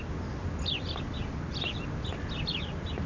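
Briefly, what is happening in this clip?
Small birds chirping, many short quick calls scattered throughout, over low steady outdoor background noise with a few faint ticks.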